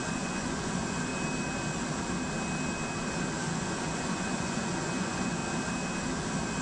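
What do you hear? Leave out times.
Steady jet whine and rumble of aircraft ground noise on an airport apron.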